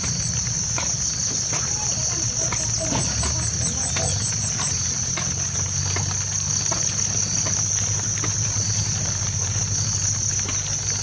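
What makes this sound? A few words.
insects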